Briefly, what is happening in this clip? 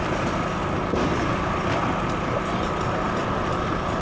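An outboard motor idling, steady.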